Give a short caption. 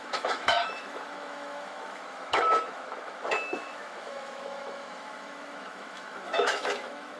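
Excavator engine running steadily while its hydraulic splitting cleaver drives into log rounds.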